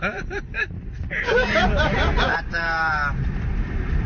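Low, steady rumble of a car being driven, heard from inside the cabin, growing louder about one and a half seconds in, under men's voices and laughter.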